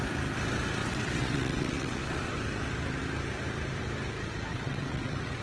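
Portable petrol generator running steadily with an even engine hum, supplying the site's power in place of a mains connection. It grows slightly fainter after about two seconds.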